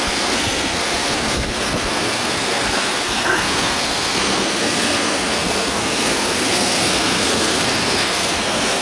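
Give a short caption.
Steady, loud rush of whitewater as an inflatable raft runs a big river rapid, waves breaking against its tubes, with wind rumbling on the microphone.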